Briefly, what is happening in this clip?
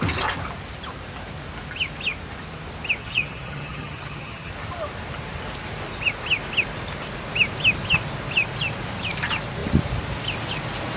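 Ducklings peeping: short high-pitched peeps in quick runs of several, coming on and off.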